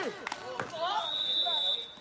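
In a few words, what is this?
man shouting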